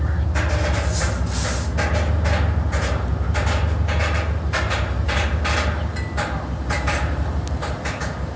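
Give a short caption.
Freight cars rolling directly overhead on the track: a loud, steady low rumble of wheels on rails, with many irregular clanks and rattles.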